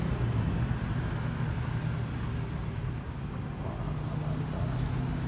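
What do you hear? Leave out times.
Steady rumble of passing road traffic, with a low engine hum.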